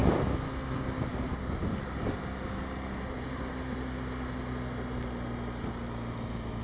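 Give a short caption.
BMW GS adventure motorcycle riding along at a steady pace, its engine running under a steady rush of wind and road noise.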